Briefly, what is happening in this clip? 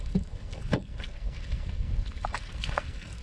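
Wind rumbling on the microphone.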